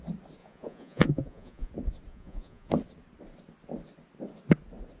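Long screwdriver driving a screw into a 3D-printed side mount: scattered small creaks and knocks as it turns, with two sharp clicks, one about a second in and one near the end.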